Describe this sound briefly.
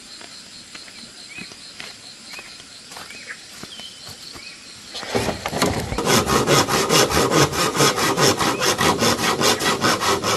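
An insect trilling in a fast, even pulse, with scattered short chirps.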